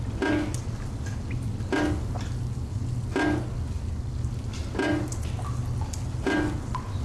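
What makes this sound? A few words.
water drip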